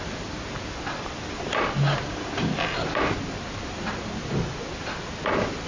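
Three sharp knocks, a second or two apart, with a few light taps and handling noises between them, as a plastic bottle of tacky glue is handled.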